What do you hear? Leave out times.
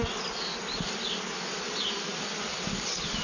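Honey bees buzzing steadily around an opened hive and a frame of comb, with a few sharp clicks.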